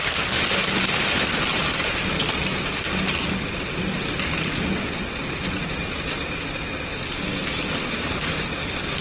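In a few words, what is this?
paper rustling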